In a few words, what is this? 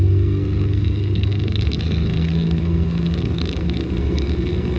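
aircraft engine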